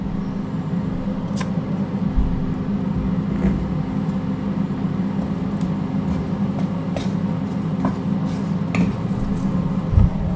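Induction hob humming steadily as it heats a non-stick frying pan, with a few light clicks of a utensil touching the pan as butter goes in.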